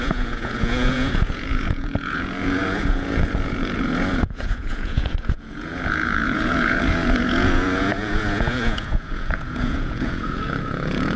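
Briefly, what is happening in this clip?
KTM 300 EXC two-stroke single-cylinder enduro engine ridden hard, its revs rising and falling continually, with scattered sharp knocks.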